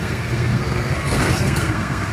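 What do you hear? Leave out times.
Steady engine drone and road noise of a moving vehicle, heard from inside its cab.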